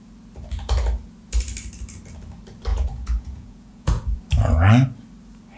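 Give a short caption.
Typing on a computer keyboard: irregular keystrokes in short runs.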